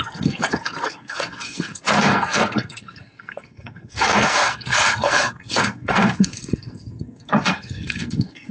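Engine oil pouring and splashing out of the truck's oil pan drain hole into plastic buckets and a metal drain tray, in irregular splashes with quieter dripping between. The loudest splash comes suddenly about one and a half seconds in. The buckets are also being knocked and shifted by hand.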